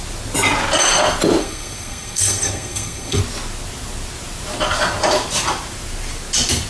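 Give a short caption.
Airsoft BBs striking small steel targets, a miniature Texas Star and plate rack.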